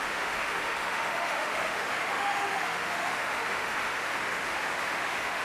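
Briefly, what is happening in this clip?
Large concert-hall audience applauding steadily.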